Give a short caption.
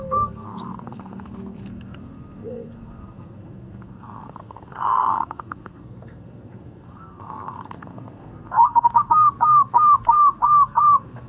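Zebra dove (perkutut) cooing: phrases of rapid, clipped coos run off in quick even series, alternating with single longer coos.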